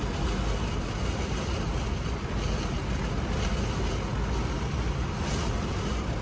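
Steady road noise of a car driving at highway speed, heard from inside the cabin: an even low rumble of tyres and engine.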